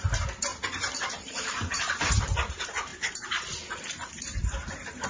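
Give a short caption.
Two dogs play-wrestling on carpet.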